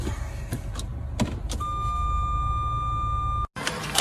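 Low, steady rumble inside a car's cabin with a few light clicks. About halfway through, a steady high-pitched tone comes in and holds for about two seconds, then everything cuts off abruptly.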